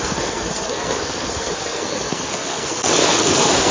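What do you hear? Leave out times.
Shallow forest stream running over pebbles.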